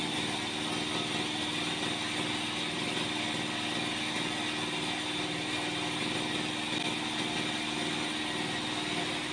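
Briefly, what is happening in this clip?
Large sawmill band saw and its drive running steadily with a constant hum, its blade turning without a clear cut.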